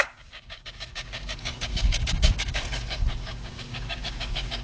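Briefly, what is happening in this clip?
Keeshond puppies panting quickly and steadily.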